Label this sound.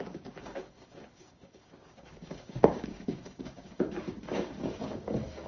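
piglet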